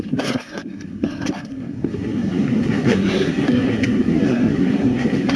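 Loud rumbling noise that builds up about one and a half seconds in, with a few sharp knocks before it.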